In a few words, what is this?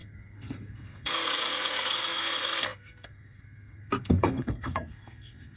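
coffee grinder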